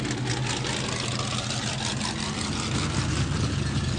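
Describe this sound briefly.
Vintage speedway stock car engines idling and revving, their pitch rising and falling again and again as throttles are blipped.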